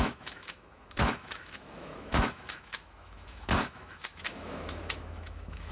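Pump-action shotgun fired four times, about a second apart, with quieter clacks between shots as the pump is worked.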